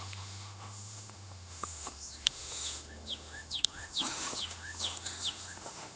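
A songbird singing a quick run of repeated falling whistles, about three a second, starting about two seconds in, with a few sharp knocks mixed in.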